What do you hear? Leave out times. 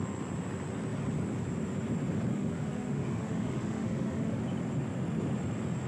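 Intercity coaches running at speed in close traffic: loud, steady engine drone and road noise.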